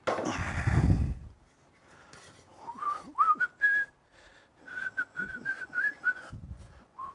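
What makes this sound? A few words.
whistling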